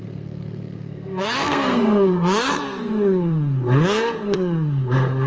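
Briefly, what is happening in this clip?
Supercar engines revved hard from idle in sharp, repeated blips that rise and fall quickly, with steady idling between the bursts. First an Audi R8 V10 Plus's V10, later a Ferrari 360 Spider's V8.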